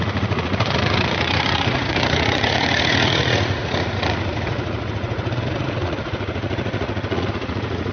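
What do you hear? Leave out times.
Quad bike (ATV) engine idling steadily.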